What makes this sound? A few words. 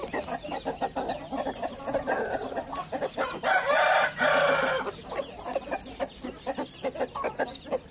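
rooster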